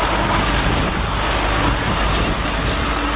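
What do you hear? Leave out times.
WDP4-class diesel locomotive approaching with its passenger train: a steady low engine rumble mixed with wheel and rail noise, with wind buffeting the microphone.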